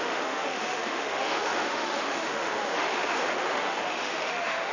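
A motorcycle on the move: a steady rush of wind and road noise with a faint engine whine that wavers slightly in pitch.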